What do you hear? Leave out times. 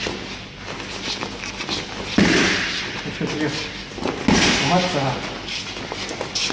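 Boxing gloves striking focus mitts.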